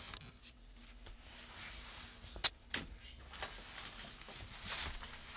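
Rustling and handling of objects while tidying, with a sharp click or knock a little under two and a half seconds in and a louder rustle about four and a half seconds in.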